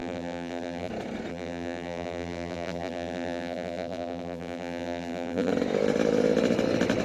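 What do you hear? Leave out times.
Yamaha YZ250 dirt bike's single-cylinder two-stroke engine being ridden.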